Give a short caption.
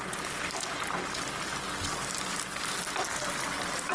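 Egg sizzling in a hot square tamagoyaki pan over a gas flame, with sharp taps of chopsticks and a spatula against the pan now and then.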